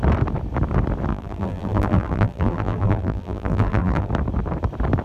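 Wind buffeting the microphone held out of a moving Jan Shatabdi Express passenger coach, over the steady rumble of the train running along the track, with many irregular sharp clicks and clatters from the wheels on the rails.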